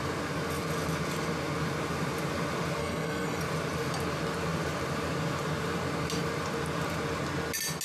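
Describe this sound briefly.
Hot oil sizzling steadily as breaded bread rolls shallow-fry in a nonstick frying pan.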